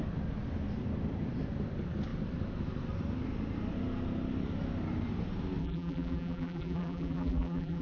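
Road traffic in a busy street: the engines of cars, vans and motorcycles running and passing close by, a steady rumble.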